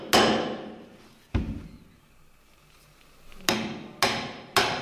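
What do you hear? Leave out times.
Hammer blows on a long steel chisel chopping a mortise into a softwood timber beam.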